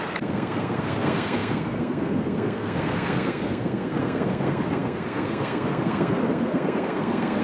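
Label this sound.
boat on water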